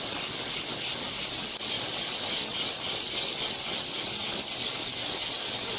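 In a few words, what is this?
cicada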